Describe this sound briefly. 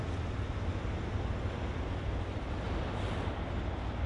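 Union Pacific diesel locomotive passing close by.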